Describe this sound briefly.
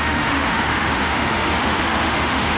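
Class 09 diesel shunter's English Electric six-cylinder diesel engine working as the locomotive moves along the track.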